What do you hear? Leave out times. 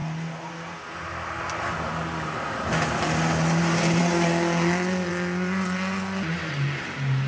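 Small rally hatchbacks' engines revving hard, pitch climbing and falling with each gear change as several cars pass in turn.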